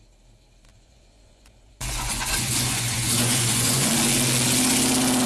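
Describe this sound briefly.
1970 Chevelle SS 396's big-block V8 running while the car is driven, heard at a moderate level from inside the cabin.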